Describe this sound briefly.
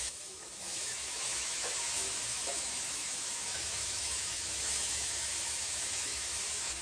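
Vegetables frying in a kadai on a gas stove, a steady sizzle as they are stirred with a spatula.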